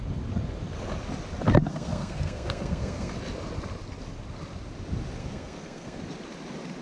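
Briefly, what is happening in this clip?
Sea surf surging and washing over rocks, with wind buffeting the microphone.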